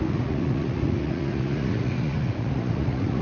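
Road traffic: a steady hum of vehicle engines running close by.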